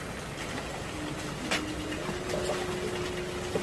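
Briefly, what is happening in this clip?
Firewood sticks clicking and snapping as a small wood fire is laid and lit under an iron trivet.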